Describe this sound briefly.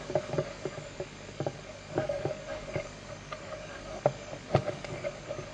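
Irregular small clicks and taps of little metal parts being handled and fitted onto the flywheel crank of a low-temperature Stirling engine model.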